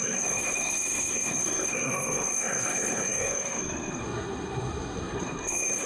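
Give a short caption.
Altar bell rung at the elevation of the chalice during the consecration of the Mass.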